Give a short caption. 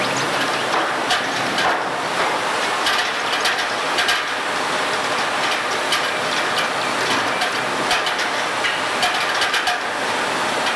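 Sawmill production line for oak boards running: steady machinery noise with constant clatter and knocking of boards on the conveyor.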